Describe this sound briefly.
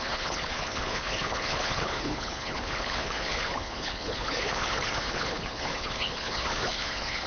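Lake water splashing and lapping.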